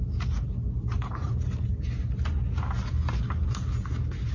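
Paper pages of a picture book rustling with a few light flicks and clicks as the book is handled and a page is turned, over a steady low hum.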